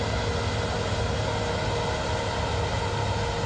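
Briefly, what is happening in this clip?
Case IH Axial-Flow combine running steadily as it harvests wheat: a constant machine hum of engine and threshing machinery with several steady tones that keep an even pitch.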